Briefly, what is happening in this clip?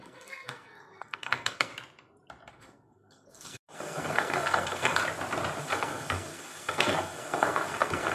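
Mussel shells being scrubbed and knocked together by hand in a plastic basin of water, with irregular clacks and splashing.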